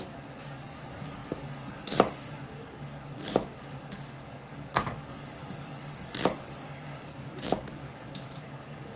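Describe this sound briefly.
Kitchen knife cutting onion and carrot on a hinoki wood cutting board.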